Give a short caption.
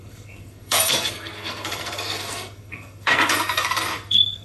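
Small tennis balls knocked and rolling across a hardwood floor by a budgie.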